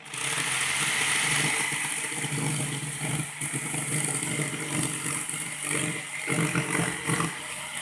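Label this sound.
jigsaw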